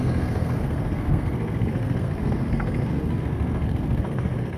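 A vehicle engine running steadily, a low even hum with no sharp bangs.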